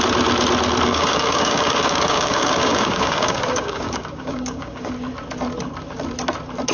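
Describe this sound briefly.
Embroidery machine stitching a tack-down line through a square of quilt batting in the hoop.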